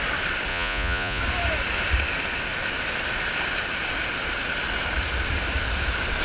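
Whitewater rapids rushing steadily around an inflatable raft, with wind buffeting the microphone.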